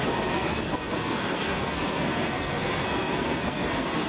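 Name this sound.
freight train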